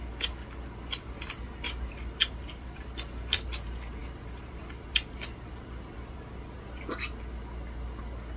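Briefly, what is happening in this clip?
Metal chopsticks clicking and tapping against a glass food container as food is picked up.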